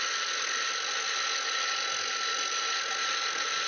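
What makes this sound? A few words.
milling machine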